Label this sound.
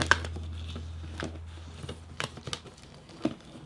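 plastic packaging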